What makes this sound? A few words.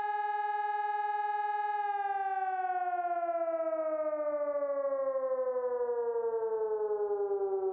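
siren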